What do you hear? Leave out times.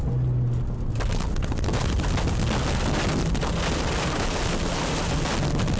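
Rally car at speed on a loose gravel stage, heard from inside the cabin: the engine note repeatedly climbs and drops over a dense, constant rush of tyre, gravel and wind noise.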